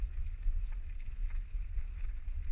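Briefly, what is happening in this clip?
Wind rumbling across the camera microphone as a mountain bike is ridden, with a steady hiss and many scattered clicks and rattles from the bike.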